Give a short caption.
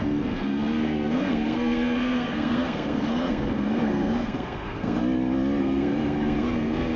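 2023 KTM 300 XC two-stroke dirt bike engine being ridden on a trail, its pitch rising and falling with the throttle and gear changes.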